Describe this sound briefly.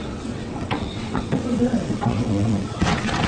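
Metal tongs clicking and a plastic zipper bag rustling as breaded rabbit pieces are lifted out and put into a deep-fryer basket.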